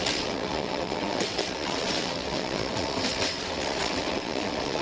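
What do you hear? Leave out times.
Passenger train coach running steadily along the track, its wheels clattering over the rail joints.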